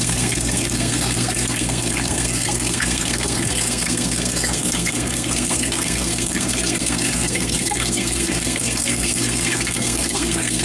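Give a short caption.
Aquarium water trickling and splashing steadily at the surface where the tank's circulation tubing enters, over a constant low hum.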